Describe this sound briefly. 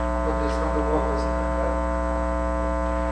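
Steady electrical mains hum with many evenly spaced overtones, picked up by the recording system.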